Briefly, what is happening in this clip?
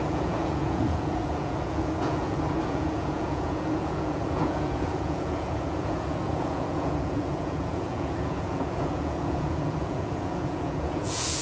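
Kawasaki R62 subway car with Bombardier groupswitch ECAM propulsion and GE 1257E1 traction motors running steadily, a continuous rumble of wheels on rail with motor hum.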